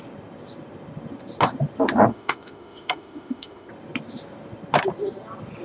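A quick run of sharp clicks and taps, the loudest about a second in and another about four and a half seconds in, with fainter ticks between.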